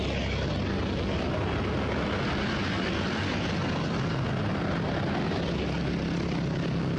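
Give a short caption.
Busy road traffic: many motorcycles and heavy vehicles, a bus and trucks, passing close by with a steady engine drone.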